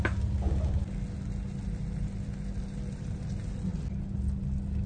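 Gas stove burner running under bowls of grilling balut eggs: a steady low rumble, with a short click about a quarter second in.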